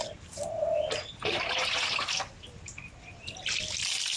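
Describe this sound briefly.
Small birds chirping and calling.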